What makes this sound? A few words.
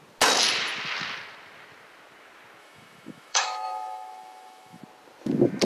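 rifle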